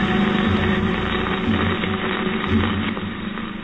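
A steady low hum with an uneven rumble beneath it, slowly fading out.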